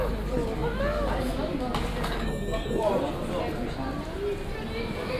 Gare d'Aix-en-Provence TGV, Aix-en-Provence, France - elevator, station ambience
moving from street level to platform level
Cabriès, France